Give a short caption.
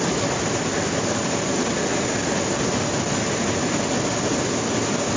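Automatic tunnel car wash running: tall spinning cloth brushes slap and scrub over a minivan while water sprays hiss steadily, over a steady machine hum.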